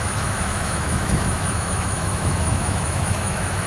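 Outdoor ambience: a steady, high-pitched insect drone over a low rumble.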